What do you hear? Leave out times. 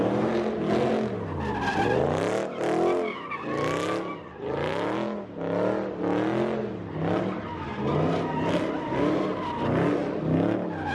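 Dodge Charger doing donuts: its engine revs up and down over and over while the rear tyres squeal and spin on the asphalt.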